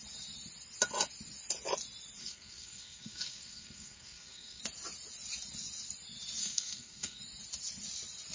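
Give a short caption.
Wood fire crackling in a stone fireplace.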